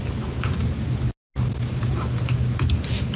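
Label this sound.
stylus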